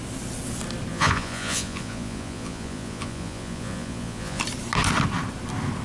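Light clicks and taps of hands working with a hot glue gun and fabric trim. About two-thirds of the way in comes a louder, short clatter as the plastic glue gun is set down on the cutting mat.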